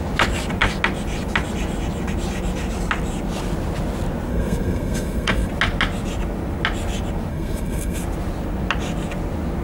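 Chalk writing on a chalkboard: short, sharp taps and scratches as letters are formed, in scattered clusters over a faint low hum of the room.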